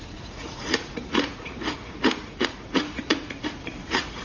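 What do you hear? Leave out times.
Frozen ice coated in matcha powder being bitten and chewed close to the microphone.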